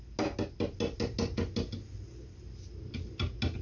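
A quick run of knocks, about six a second for over a second, then three more near the end: hard plastic toys tapping against a glass tabletop as they are moved about.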